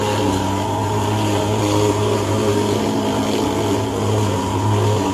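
Portable thermal fogging machine running with a steady, low-pitched drone as it blows insecticide fog.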